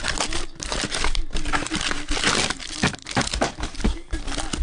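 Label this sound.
plastic wrapping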